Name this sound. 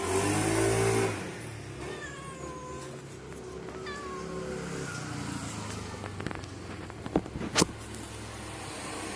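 cat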